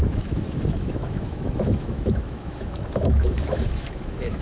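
Wind rumbling on the microphone aboard a kayak on open sea water, with a few dull bumps from handling on the kayak, the loudest about three seconds in.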